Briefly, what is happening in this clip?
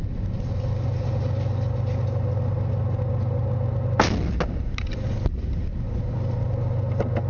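Tank engine running with a steady low rumble, broken by a few sharp cracks.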